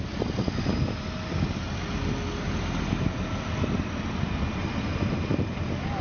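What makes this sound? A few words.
truck engine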